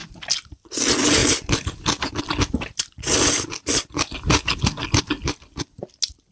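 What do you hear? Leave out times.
Close-miked eating sounds of spicy stir-fried noodles.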